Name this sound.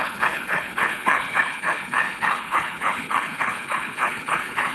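model locomotive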